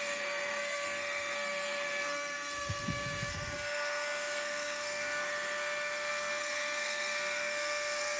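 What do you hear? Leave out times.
Rotary multi-tool motor running at a steady high whine, spinning brass rod in its chuck like a mini lathe while a file scrapes against it to turn a lock security pin.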